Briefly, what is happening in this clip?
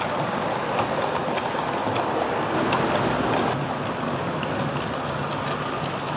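HO scale model trains running on the layout's track.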